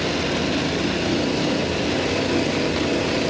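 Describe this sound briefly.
Adventure motorcycle engine running under way at fairly steady revs, with a continuous rush of wind and road noise over the camera.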